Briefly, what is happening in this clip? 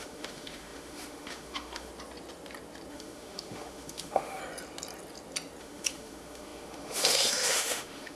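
Close-miked eating sounds.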